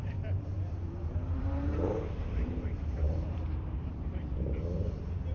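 Outdoor car-show ambience: a steady low rumble, with people talking in the background about one and a half seconds in and again near the end.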